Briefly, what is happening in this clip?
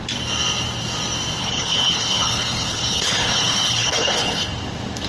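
Sharp metal clinks and knocks of a tool on a bus's rear wheel hub nuts and brake drum.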